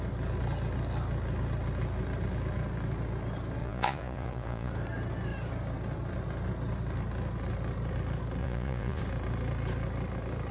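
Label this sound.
washing machine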